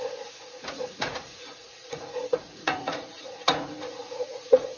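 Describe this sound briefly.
A wooden spoon stirring chopped onions and garlic sautéing in a metal pot: a steady sizzle with irregular sharp knocks and scrapes as the spoon hits the pot's sides. The onions have cooked soft.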